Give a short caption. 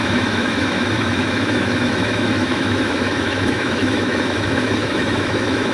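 Stainless steel stovetop kettle heating on the hob, the water inside giving a steady rumbling hiss as it works toward the boil.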